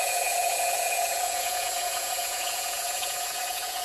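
Nitrous oxide propellant hissing out of a Reddi-wip whipped cream can's nozzle held open as the can is drained, with runny cream dribbling out. The steady hiss slowly gets quieter as the can empties.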